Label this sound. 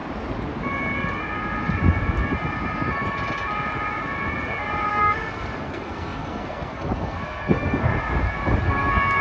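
siren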